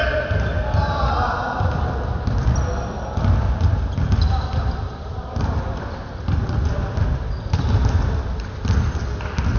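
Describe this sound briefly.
Several basketballs bouncing on a hardwood gym floor in a continuous, irregular patter of dull thuds, with players' voices calling out now and then.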